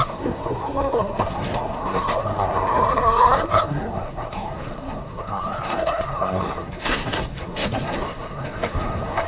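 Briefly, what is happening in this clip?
A flock of chickens clucking continuously.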